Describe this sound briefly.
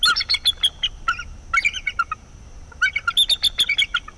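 Bald eagles' high chattering calls.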